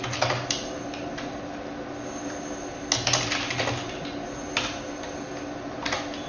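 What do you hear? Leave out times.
Computer keyboard keystrokes in short runs of quick clicks with pauses between them.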